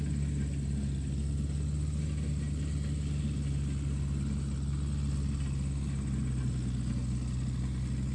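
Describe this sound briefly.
Tractor engine running steadily, a low-pitched engine sound that holds an even level throughout.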